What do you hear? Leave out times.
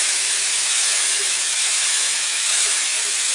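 Small Lego electric motors and plastic gears whirring steadily as they drive the rack-and-pinion legs of a model jack-up rig.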